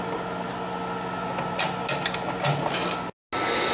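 Steady electrical hum from the bench transformer and test gear, with a few light clicks and knocks of parts being handled between about two and three seconds in. The sound cuts out for a moment near the end.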